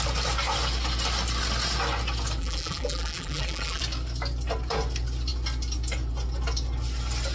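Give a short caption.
French fries sizzling and crackling in the hot oil of an electric deep fryer.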